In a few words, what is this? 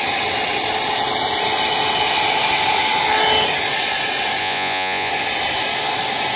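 hair dryer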